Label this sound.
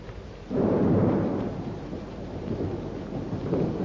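thunderstorm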